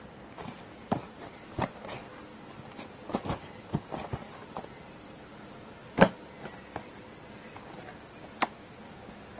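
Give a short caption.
Cardboard model-aircraft boxes being handled and stacked by hand.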